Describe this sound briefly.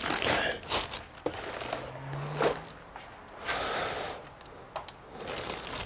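Clear plastic bags of RAM modules crinkling and rustling in uneven bursts as they are handled and searched through by hand.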